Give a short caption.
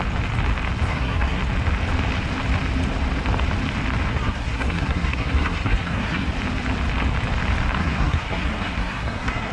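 Steady crackling noise of bicycle tyres rolling through fresh snow, with a low rumble of wind on the microphone from riding.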